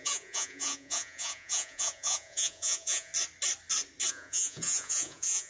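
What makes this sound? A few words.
bat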